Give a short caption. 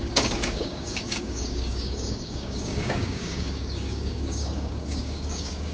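Stray kittens playing indoors.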